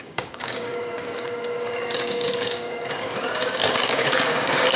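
Electric hand mixer switched on about half a second in, its motor running with a steady whine while the beaters rattle and churn through egg and sugar in the bowl, getting louder near the end.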